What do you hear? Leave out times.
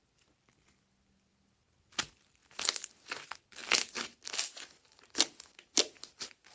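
Glossy green slime being pressed, stretched and kneaded by hand, giving quick irregular sticky clicks and pops as it pulls apart and traps air.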